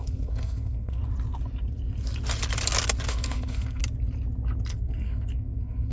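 A person biting into and chewing a chicken quesadilla close to the microphone, soft crunches and small mouth clicks, with a denser crunchy stretch about two seconds in. A steady low hum runs underneath.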